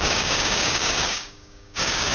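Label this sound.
air chuck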